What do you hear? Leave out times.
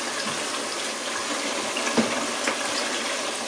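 Tomato stew frying and bubbling in a pot on the stove: a steady hiss.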